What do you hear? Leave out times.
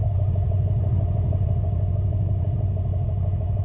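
Tuned Dodge Durango Hemi V8 idling steadily just after a remote start.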